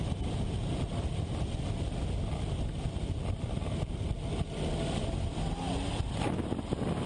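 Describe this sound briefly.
Wind rushing over the microphone on a weight-shift trike's wing, mixed with the steady running of its pusher engine and propeller, through the approach to the runway.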